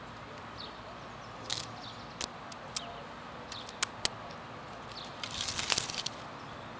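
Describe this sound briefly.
Rustling and crackling in dry grass and leaf litter.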